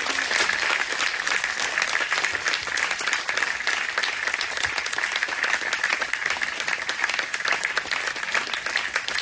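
Audience applauding steadily, many hands clapping.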